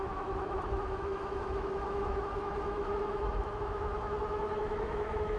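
Fat-tire electric bike cruising at about 25 mph on pavement: a steady, unchanging hum from the drive and the fat tyres, over low wind rumble on the microphone.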